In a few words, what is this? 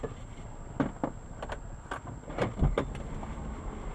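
clicks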